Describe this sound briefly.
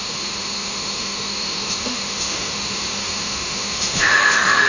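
Automatic facial tissue bundling machine running, a steady hum with frequent clicks and knocks of its moving parts.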